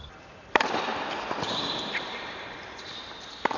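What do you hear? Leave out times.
Tennis rally on a hard court.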